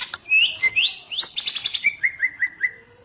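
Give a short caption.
Male cucak ijo (greater green leafbird) singing loudly in two bouts. Each opens with a rapid trill of repeated notes, falling in pitch in the first, and runs on into short rising whistles and chatter.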